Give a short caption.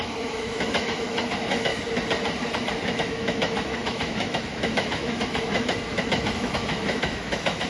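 Kintetsu electric trains running past close by.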